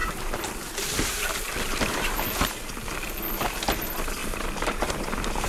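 Electric mountain bike descending a dirt trail: tyre noise over the ground with frequent irregular clicks and knocks from the bike rattling over rough terrain, under a steady rumble of wind on the camera's microphone.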